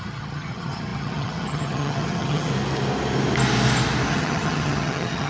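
A motor vehicle passing close by: a low engine hum builds, with a broad rushing noise joining about three and a half seconds in, then easing slightly.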